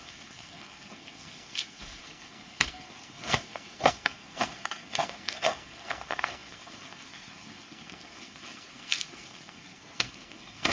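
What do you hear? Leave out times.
Shovel blade chopping and scraping into dry soil: a run of irregular short strikes and scrapes with quieter gaps between the bursts of work.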